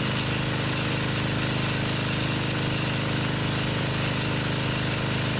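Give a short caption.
Pressure washer running steadily, its pump and motor giving a constant drone under the hiss of the water jet as foam is rinsed off a car.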